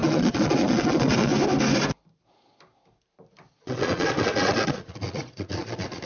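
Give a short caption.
Small hand saw cutting through the last uncut material at the corners of a cutout in a laminate-faced board, in quick rasping back-and-forth strokes.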